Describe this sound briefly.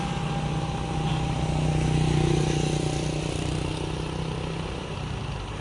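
Road traffic passing close by: motorcycles and cars going past one after another, their engines swelling and fading as each passes.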